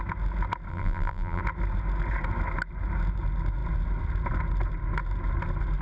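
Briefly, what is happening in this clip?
Side-by-side UTV engine running at trail speed, with constant rattles and knocks from the vehicle's body jolting over rough, rocky ground.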